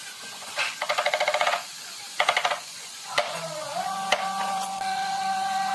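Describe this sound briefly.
A steady hiss.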